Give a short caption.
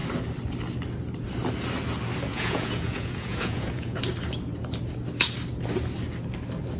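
A TropicFeel Shell nylon backpack being handled and closed up.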